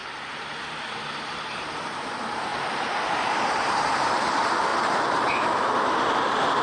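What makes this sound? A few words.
road traffic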